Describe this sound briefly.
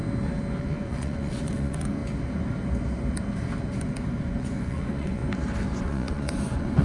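NJ Transit commuter train in motion.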